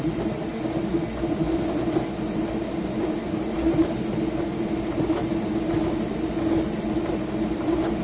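Custom cross-XY 3D printer printing at speed: its motors hum in a steady, wavering tone as the print head moves back and forth over the bed, with a few faint ticks.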